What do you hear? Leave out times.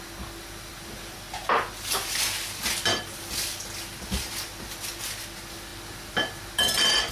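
Food preparation on a wooden chopping board: onions being torn apart and peeled, with scattered knocks and a stretch of crackly rustling of papery onion skin.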